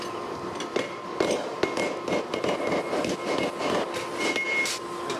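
Hammers striking a red-hot lawnmower blade on an anvil as it is forged into a machete: a striker's hammer and the blacksmith's hammer land in a fast run of blows, several a second, starting about a second in.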